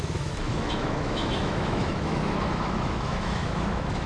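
Wind buffeting a GoPro action camera's microphone on a moving bicycle, over the steady rumble of road traffic. A couple of faint, short high chirps come between a half and one and a half seconds in.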